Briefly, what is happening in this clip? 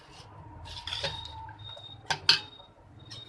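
Steel spoon stirring milk in a stainless-steel pot, scraping and clinking against the sides.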